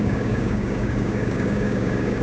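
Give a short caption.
John Deere riding lawn mower's engine running steadily under load while mowing grass, heard from the driver's seat. The engine is running well on its test mow after being brought back from not running.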